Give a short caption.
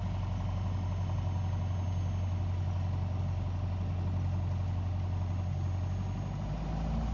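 Single-engine light airplane's piston engine and propeller running while taxiing, heard from inside the cockpit.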